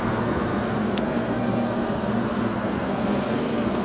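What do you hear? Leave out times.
Four turbofan engines of a BAe 146-family regional jet running at low taxi power: a steady, loud hum.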